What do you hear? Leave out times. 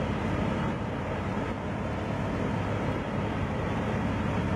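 Sevtec Vanguard hovercraft's engine and lift and thrust fans running steadily on hover at low cruising speed, heard from on board as a loud, even hum with a rush of air.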